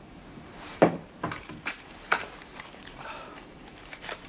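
Footsteps across a room's floor, a handful of knocking steps about half a second apart, the first the loudest, with a faint squeak a little later and a last knock near the end.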